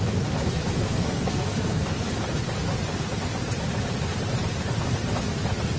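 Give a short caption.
Steady rush of heavy rain and fast-flowing floodwater, with a deep rumble underneath.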